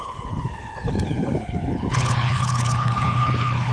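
A tank's engine running with a high-pitched whine. The whine slides slowly down, then after a break comes back higher and holds nearly steady over a low, even engine hum.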